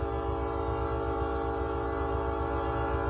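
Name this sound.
train horn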